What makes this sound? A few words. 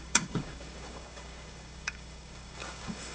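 hand tools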